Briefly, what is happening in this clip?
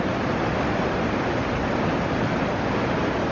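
Whitewater rapids of a fast river cascade rushing, a loud, steady, unbroken noise of churning water.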